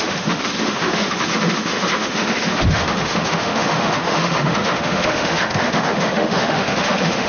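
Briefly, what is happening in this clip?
Hail and rain pelting the vehicle's hood and windshield, heard from inside: a loud, steady clatter of many small impacts.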